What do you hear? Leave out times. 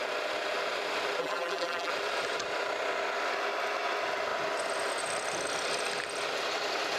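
Radial drill running, a 1/4-inch twist drill bit cutting into a metal plate held in a machine vise.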